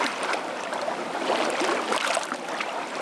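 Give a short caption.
Small lake waves washing up and splashing over a shore of shells and pebbles, a steady rushing wash.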